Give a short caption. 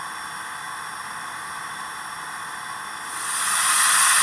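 ESU LokSound V5 micro sound decoder in a Roco DR class 93 steam locomotive model, playing standing-loco steam hiss through its small speaker.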